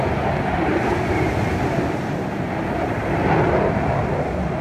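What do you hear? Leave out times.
Distant military jet engines passing overhead, a steady rushing rumble that grows gradually louder.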